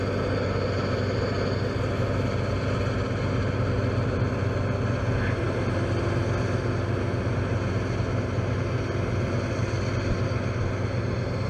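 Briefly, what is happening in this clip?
Claas Lexion 670 TT combine harvester and Fendt 939 tractor with a chaser bin running side by side while the combine harvests and unloads grain on the move: a steady, heavy engine drone that fades slowly as the machines pull away.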